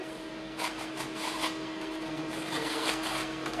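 A scraper scraping the frozen ice-cream slab clean in a series of short strokes, in two spells about a second in and near the end, over a steady hum.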